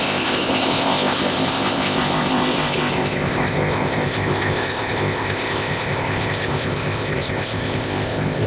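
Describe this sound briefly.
Small tractor engine running steadily under load, driving a snow blower attachment as it clears snow.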